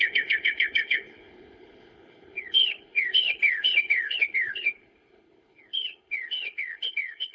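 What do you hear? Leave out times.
A songbird singing. Its phrases alternate between runs of quick down-slurred whistles and a rising note that leads into a fast, even trill, all over a faint steady hum.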